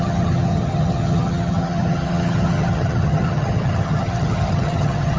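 Kubota DC-70 combine harvester running steadily while cutting rice, a low engine hum that fades a little as the machine moves away.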